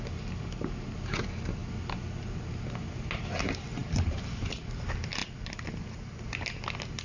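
Crinkling and rustling of plastic and foil food sachets being handled, with scattered sharp crackles that come more often from about two and a half seconds in.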